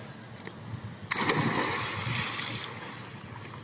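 A person jumping into a swimming pool. A sudden splash hits about a second in, then the churned water fades away over the next couple of seconds.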